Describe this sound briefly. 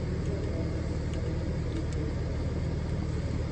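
Volkswagen Amarok's 3.0 V6 TDI turbodiesel idling steadily, heard from inside the cab as an even low rumble, with a few faint clicks over it.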